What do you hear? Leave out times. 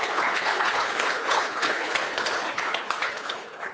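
Audience applauding.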